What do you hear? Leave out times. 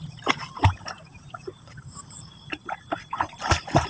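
A dog paddling through shallow, reedy water, making irregular small splashes and sloshes.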